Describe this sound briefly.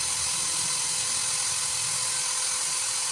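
Electric drill running steadily at speed with an even whine, spinning a rod of sandal foam that is being sanded into a fishing float.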